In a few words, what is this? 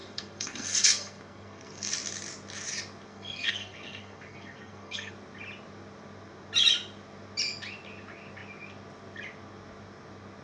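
budgie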